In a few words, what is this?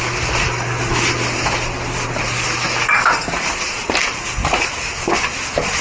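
footsteps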